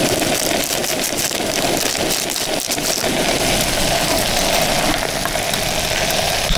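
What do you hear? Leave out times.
Gas camp stove burner running with a steady hiss under a pot of crumbled tofu.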